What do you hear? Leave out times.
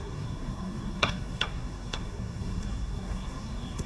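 A handful of faint, light clicks as a plastic carburetor float and needle valve are fitted by hand onto the metal body of a Subaru/Robin small-engine carburetor, over a steady low hum.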